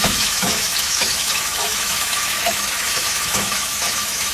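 Slices of black pudding sizzling steadily in hot fat in a non-stick frying pan on high heat, with a few light clicks and scrapes of a fork against the pan.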